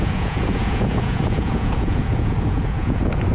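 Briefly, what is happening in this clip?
Wind buffeting an action camera's microphone on a road bike moving at about 30 mph: a loud, steady rush of noise heaviest in the low end.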